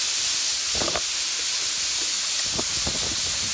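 Steady hiss on a phone's microphone outdoors in snow, with a few soft crunches in the snow about half a second in and again near two and a half seconds in.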